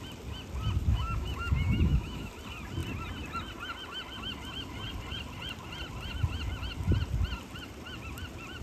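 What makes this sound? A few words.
bird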